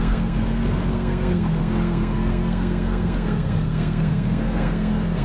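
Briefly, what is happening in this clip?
Kawasaki KRX 1000 side-by-side's parallel-twin engine running under way, heard from the cab, its pitch rising and falling repeatedly with the throttle over uneven slickrock.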